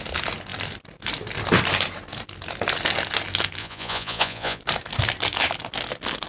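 Clear plastic wrapper crinkling and crackling as a lipstick is unwrapped by hand, in an irregular run of short crackles.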